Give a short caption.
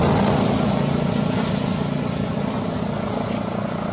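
A motor vehicle passing by.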